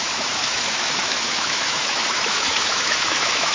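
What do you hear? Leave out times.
Small waterfall: mineral spring water splashing steadily down stepped terraces into a shallow pool, an even rushing hiss.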